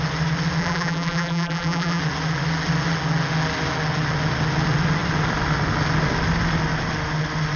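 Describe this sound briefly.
350QX quadcopter's electric motors and propellers buzzing steadily, heard from a camera mounted on the drone itself.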